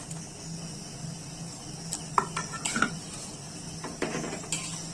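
A few faint, light clinks of a utensil against a metal cooking pot, about two, three and four seconds in, over a steady low hum and a steady high-pitched chirr.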